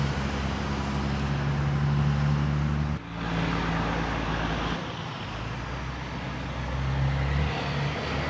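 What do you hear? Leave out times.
Semi-trucks driving past one after another, diesel engines running with a deep drone over tyre and traffic noise.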